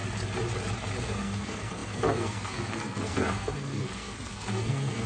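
Fried chicken in a honey-and-sesame glaze sizzling in a nonstick pan while a spatula stirs and scrapes it, with a few sharper scrapes standing out.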